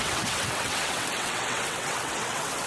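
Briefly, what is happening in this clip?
Small fountain jets splashing steadily into a shallow pool, with irregular gusts of wind buffeting the microphone.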